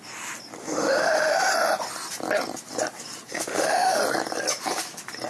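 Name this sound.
dog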